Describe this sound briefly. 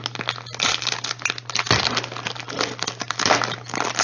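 Plastic wrapper of a Panini Prizm football card pack being torn open and crinkled by hand: a dense run of crackling and tearing.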